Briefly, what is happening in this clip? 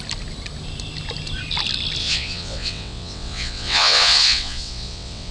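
A bass being released by hand into shallow water: small splashes and trickling as it is lowered in.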